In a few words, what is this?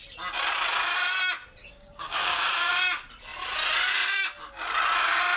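budgerigar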